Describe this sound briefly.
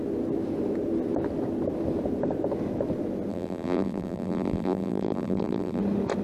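Light clicks and knocks of a caught crappie and fishing gear being handled in a boat.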